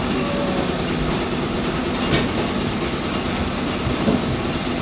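A steady mechanical rumble with a clattering texture, and one sharp knock a little over two seconds in.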